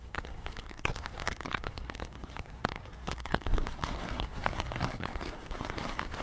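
Vinyl LP surface noise with no programme: scattered crackles and pops over a faint hiss and a steady low hum. It cuts off abruptly just before the end.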